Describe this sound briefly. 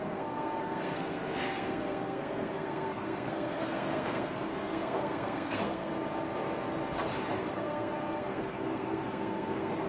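Trumpf TruMatic 2020R CNC turret punch press running, a steady mechanical hum made of several held tones, with a scattering of sharp clicks and clunks at irregular times.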